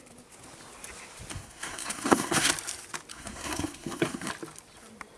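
Dry twigs, shrub branches and leaf litter rustling and crackling, with many small snaps, for about three seconds, loudest around the middle.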